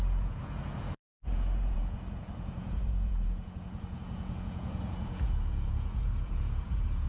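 Dodge Charger's 392 HEMI V8 idling: a steady, deep rumble.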